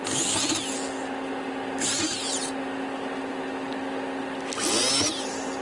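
Corded electric drill boring out pilot holes in a fiberglass duckbill spoiler with a bigger bit, in three short bursts of under a second each, a high whine with the bit biting through.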